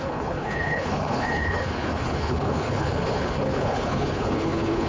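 City street traffic noise, steady and fairly loud, from cars and vans passing. About a second in come two short high beeps, one after the other.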